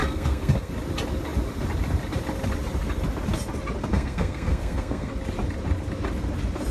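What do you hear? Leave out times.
Passenger train running behind a steam locomotive, a steady rumble with wheel clicks over the rail joints.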